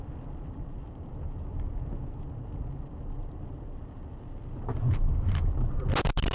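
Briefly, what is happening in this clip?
Steady rumble of a car driving, heard from inside the cabin.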